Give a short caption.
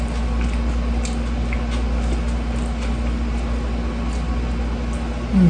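Close-miked eating: soft chewing and small mouth and utensil clicks as a wooden spoon and fork work food on a plate, over a steady low hum.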